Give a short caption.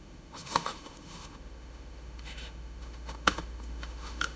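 A few small clicks and taps from hands handling a cardboard box and multimeter probes.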